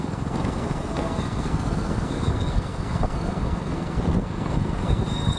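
Motorcycle on the move in city traffic: steady engine and road noise under a heavy, fluttering wind rumble.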